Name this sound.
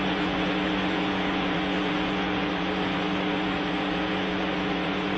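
electrical hum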